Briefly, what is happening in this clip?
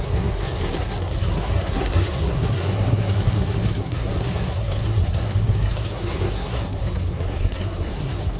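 Heavy rain falling on a car's roof and windshield, heard from inside the cabin while driving, with scattered ticks of drops over the low rumble of the engine and tyres on the wet road.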